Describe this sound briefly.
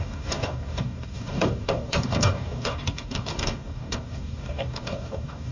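Plastic wire-harness clips and a clamp clicking shut as gloved hands press a washer's wiring harness into them, with light rustling of gloves and wires between the clicks.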